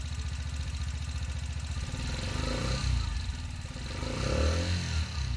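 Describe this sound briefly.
Lifan 150cc single-cylinder four-stroke fuel-injected engine idling steadily.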